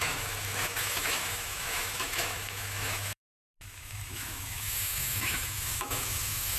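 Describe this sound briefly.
Garlic chives and tofu sizzling in oil in a metal wok while a metal spatula stirs them, scraping and tapping against the pan.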